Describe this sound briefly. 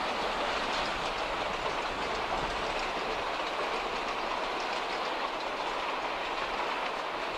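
Long passenger train rolling past on the track, its coach wheels clicking rhythmically over the rail joints.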